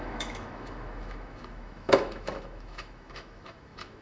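Ratchet and 14 mm socket clicking and metal clinking as a bolt is worked loose on a motorcycle's rear footpeg bracket, with one sharp metal clink about two seconds in.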